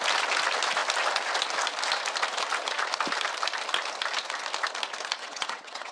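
Large audience applauding, many hands clapping at once; the clapping thins out and fades near the end.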